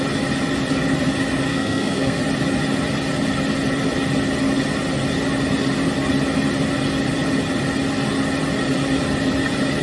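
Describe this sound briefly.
Pet grooming stand dryer running, blowing air through its hose onto a small dog's coat: a steady electric blower with a constant low hum and a higher whine over the rush of air.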